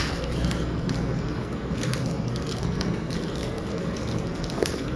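Packaging rustling and crackling as it is opened by hand, with a few sharp crinkles, the loudest at the start and near the end.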